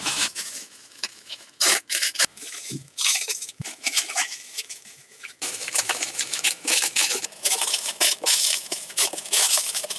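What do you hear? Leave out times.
Plastic cling wrap being torn and crinkled as it is wrapped tightly around a sandwich: irregular rustling in short bursts.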